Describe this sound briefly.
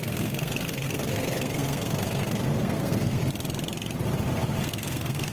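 Small outrigger boat engine running steadily at speed, over a hiss of wind and rushing water.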